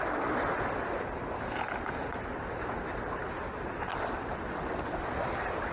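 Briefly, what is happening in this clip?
Sea water washing steadily, with a few sharp clicks.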